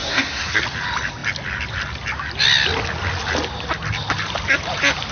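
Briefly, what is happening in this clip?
Ducks quacking repeatedly: a quick, irregular run of short calls.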